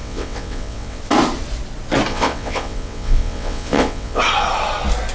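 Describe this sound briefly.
Handling noises: a few sharp taps and clicks.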